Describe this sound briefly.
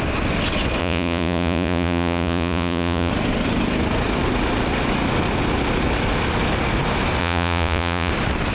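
Go-kart engine running hard on track, its note rising and falling as the revs change, over a dense rush of noise.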